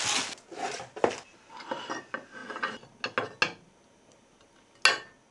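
Unpacking an Iwatani Hot Sand Grill: a plastic bag crinkles and the cardboard box rustles, then a series of small clicks and knocks as the metal grill pan is handled on a wooden table. About five seconds in there is one sharp knock.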